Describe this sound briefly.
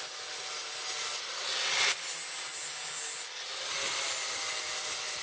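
Angle grinder with an abrasive disc grinding the steel knife sections of a sickle bar mower's cutter bar to sharpen them.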